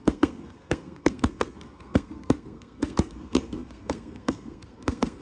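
Fireworks going off: an irregular string of sharp cracks and pops, about three a second.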